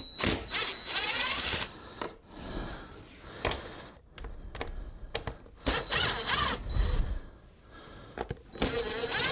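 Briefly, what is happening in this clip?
DeWalt 20V cordless drill/driver backing out the screws of a car's plastic air filter housing lid.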